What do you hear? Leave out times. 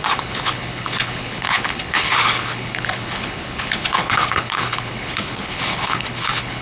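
Chipboard and paper being handled, folded and pressed down on a cutting mat: scattered rustles and light taps.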